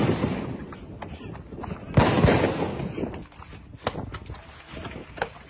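Gunshots: two loud reports about two and a half seconds apart, each echoing away over about a second, then a few sharper, fainter cracks near the end.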